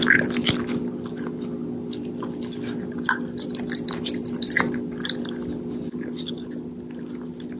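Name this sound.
dog chewing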